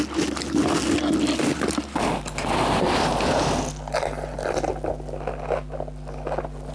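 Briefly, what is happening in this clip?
Close-up mouth sounds of a person chewing a whole fuchka (panipuri): the crisp fried shell, filled with mashed potato and spiced water, breaking up in irregular crunches and wet chewing.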